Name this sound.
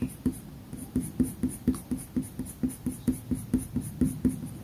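coloured pencil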